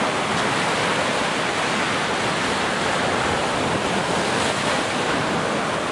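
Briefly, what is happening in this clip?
Ocean surf: waves breaking and washing up the shore in a steady rush.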